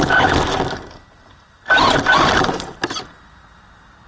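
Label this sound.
RC car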